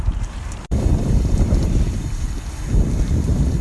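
Wind buffeting a phone's microphone outdoors, a loud, steady low rumble, broken by a split-second dropout about a second in.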